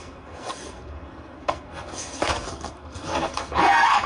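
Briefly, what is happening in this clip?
Knocks, taps and rubbing of a foam-board box being handled, tilted and set down on a cutting mat.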